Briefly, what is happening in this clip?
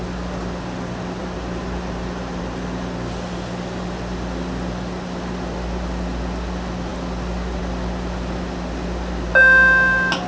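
BART train car running on the track, heard from inside: a steady hum and low rumble.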